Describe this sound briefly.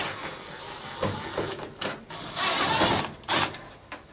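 Cordless drill-driver backing out four Phillips screws from a Samsung dryer's control panel.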